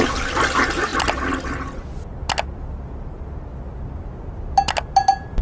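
A toilet flushing, the rush of water fading away over the first two seconds. Then quiet, with a single click and, near the end, a short run of light clicks.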